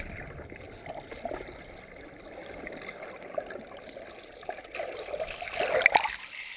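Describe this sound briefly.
Sea water heard from an action camera submerged after a jump into the ocean.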